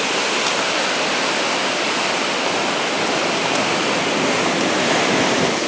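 Heavy storm surf breaking and rushing beneath a pier, a steady wash of crashing waves and foam that swells a little about five seconds in.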